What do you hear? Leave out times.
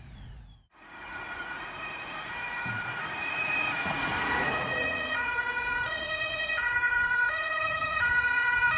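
Two-tone emergency-vehicle sirens (German 'Martinshorn') of fire-brigade vehicles driving off.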